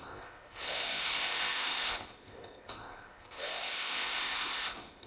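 Power drill run twice, about a second and a half each time, its motor rising in pitch as it spins up and then running steady at speed.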